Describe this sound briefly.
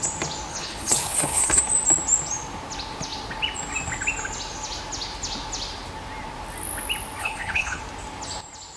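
Stripe-throated bulbul singing.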